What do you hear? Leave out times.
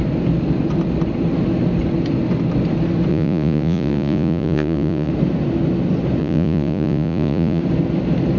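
Cabin noise of an Airbus A320 taxiing, heard from a window seat over the wing.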